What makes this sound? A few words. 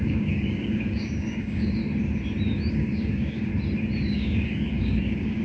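bird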